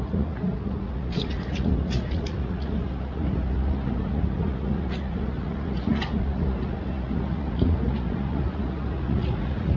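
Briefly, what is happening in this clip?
Steady low outdoor rumble.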